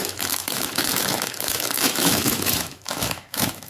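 Foil-lined plastic snack packet crinkling and tearing as it is pulled open by hand, a dense run of rustle with a brief lull about three seconds in.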